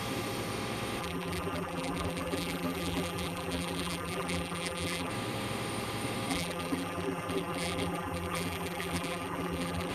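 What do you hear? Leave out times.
Steady jet turbine noise: an even rush with several high, steady whining tones and no change in level.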